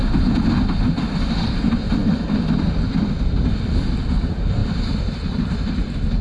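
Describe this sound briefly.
Wind buffeting the microphone: a steady low rumble that rises and falls, with a faint hiss of wind over it.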